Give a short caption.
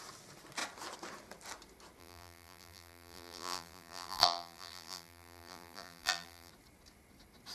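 Flat iron being slid and pressed over glued wood veneer, giving quiet, irregular scraping with scattered light clicks and knocks.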